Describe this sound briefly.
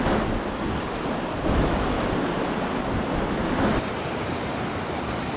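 Whitewater rapids rushing, a steady noise of churning river water.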